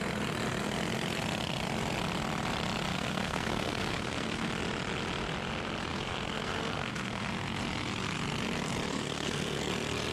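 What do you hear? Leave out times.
Small go-kart engine running hard, heard from the kart's own seat, with other karts' engines alongside. Its pitch dips and climbs again several times, as the kart slows for the turns and accelerates out of them.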